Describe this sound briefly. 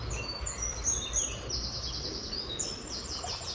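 Wild songbirds singing: quick series of repeated high chirps and trills, one phrase after another, over a low background rumble.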